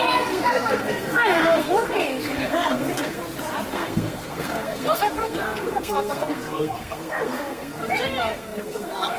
Janeiro de Baixo, Portugal - Sunday's Church Bell
The presented sound footage is the Janeiro de Baixo church bell calling the people to the religious event. The bells are actually played by the priest, no machines. We can carefully hear that the priest is enjoying playing those.
We can also hear the people gathered near the church.